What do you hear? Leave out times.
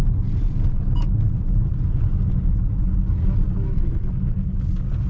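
In-cabin sound of a Jetour X70 with its 1.5-litre turbo four-cylinder driving slowly: a steady low rumble of engine and road.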